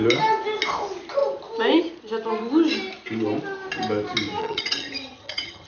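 Forks and knives clinking and scraping on china plates during a meal, in many short irregular clinks, with table conversation mixed in.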